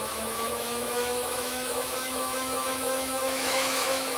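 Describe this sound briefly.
Nerf Titan CS-50 motorized blaster revving.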